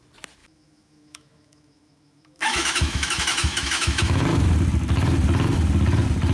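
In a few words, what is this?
motorcycle engine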